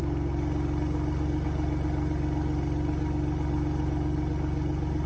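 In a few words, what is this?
truck exhaust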